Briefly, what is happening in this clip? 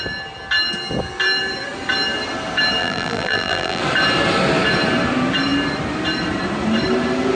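Amtrak ACS-64 electric locomotive pulling out of a station.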